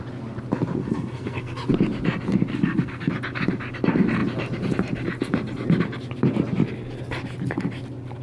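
A dog gnawing and chewing on a chew bone: irregular wet crunches and clicks of teeth on the bone, with the dog's breathing heard between bites.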